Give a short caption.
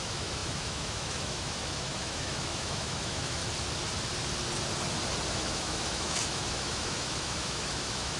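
Steady wind rumbling and hissing on the microphone.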